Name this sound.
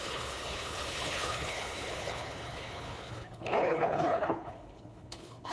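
pouring water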